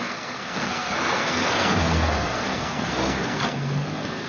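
UAZ-469 engine revving as the off-roader drives through a shallow river, its wheels churning and splashing the water. There is one sharp click a little before the end.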